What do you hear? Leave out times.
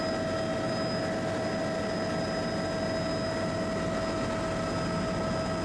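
Aircraft engine droning steadily, heard from inside the cabin in flight: a constant hum with one strong held high tone and fainter tones above it.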